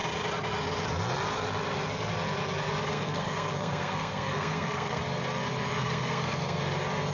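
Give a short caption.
Several cars doing burnouts at once: engines held at high revs with tyres spinning.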